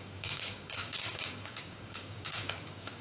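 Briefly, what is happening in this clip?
Mustard seeds popping in hot oil in a stainless steel pan as they temper, with fenugreek seeds frying among them.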